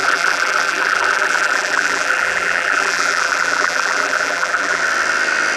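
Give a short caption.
Paramotor engine and propeller running steadily in flight, with a steady high whine over the engine note.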